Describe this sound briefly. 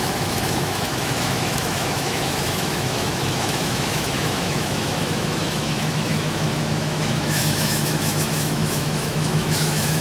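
Steady hiss and hum of a commercial kitchen, with a gas burner lit under a saucepan of tomato sauce.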